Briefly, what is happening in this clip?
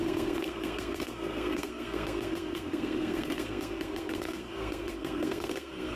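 A motorcycle engine running, a steady drone overlaid with a dense, uneven crackle and clatter.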